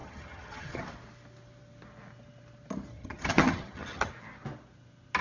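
Refrigerator door opened and a plate set onto a shelf inside: a cluster of knocks and clatters, the loudest about three and a half seconds in, then a single sharp click near the end.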